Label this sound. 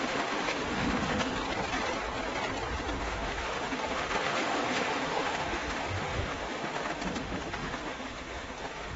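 rain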